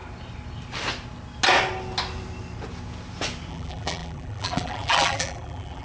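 Metal hand tools and engine parts clicking and clinking as the distributor drive gear is worked into an air-cooled VW 1600 engine case: a handful of separate sharp clicks, the loudest nearly two seconds in, and a short rattle about five seconds in.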